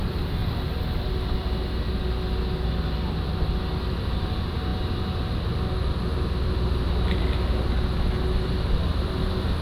Kinmen Airport, Taiwan - Walking in the airport
From the airport departure lounge, Towards the airport and into the cabin
金門縣 (Kinmen), 福建省, Mainland - Taiwan Border, 2 November 2014